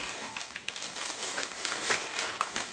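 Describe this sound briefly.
Plastic bag of dry potting soil crinkling as it is tipped and handled, with soil being sprinkled into a plastic pot; a run of irregular small crackles.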